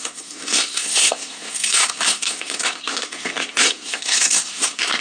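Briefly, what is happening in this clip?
Paper mail being torn open and handled.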